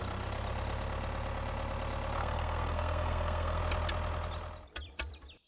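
Tractor engine running steadily at a low idle-like chug. It fades out about four and a half seconds in, followed by a few sharp clicks.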